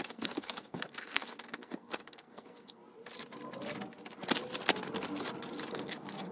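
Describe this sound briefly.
Paper dollar bills being handled and thumbed through by hand while counted, giving a faint run of quick, irregular crisp ticks and rustles.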